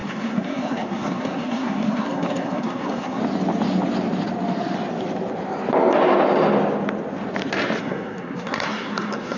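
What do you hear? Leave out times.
A chalkboard being wiped clean with a duster: a continuous rubbing.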